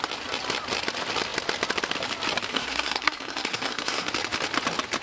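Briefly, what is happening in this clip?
Paintball markers firing in rapid, continuous strings: a dense stream of sharp pops, several guns at once, with no break.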